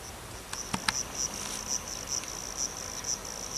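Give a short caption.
Crickets chirping in a fast, regular, high-pitched pulsing trill.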